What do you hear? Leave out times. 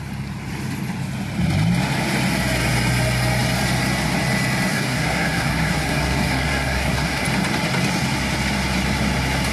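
Engine of a small tracked rice combine harvester running steadily.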